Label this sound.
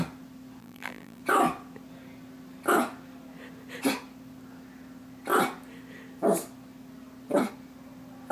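dog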